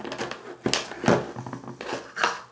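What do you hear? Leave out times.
A plastic jar of hair product being handled on a countertop.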